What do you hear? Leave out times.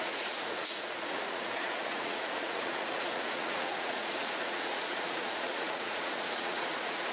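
Rotary tablet press running steadily as it compresses chicken bouillon powder into cubes: a continuous, even mechanical noise with a few scattered clicks.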